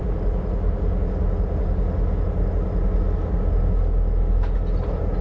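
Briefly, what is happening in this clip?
Norfolk Southern GP38-2 diesel locomotive, its EMD 16-645 two-stroke V16 running steadily as it pulls a freight car past.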